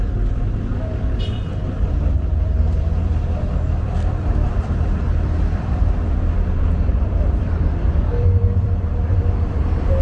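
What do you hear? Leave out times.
Town street traffic: cars running and passing over a steady low rumble.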